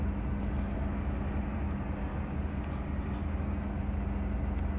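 Steady low hum with one constant tone, with a few faint clicks of eating from a plate on top of it.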